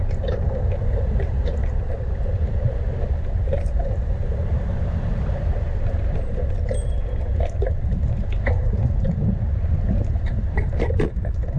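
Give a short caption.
Bicycle on the move.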